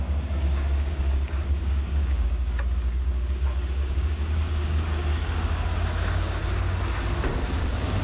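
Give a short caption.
Heavy dump trucks hauling on a muddy mine road, their diesel engines giving a loud, steady low drone as they drive past.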